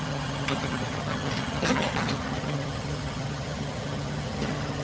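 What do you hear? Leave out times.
Tree spade truck's engine running steadily while the operator works the spade's hydraulics, its low hum swelling in two long stretches as the blades move.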